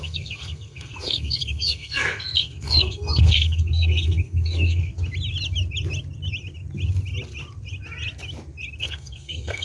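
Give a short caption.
A flock of young domestic chicks peeping constantly, many short high-pitched calls overlapping.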